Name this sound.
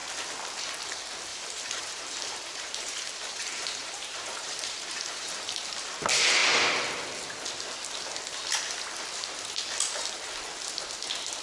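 air rifle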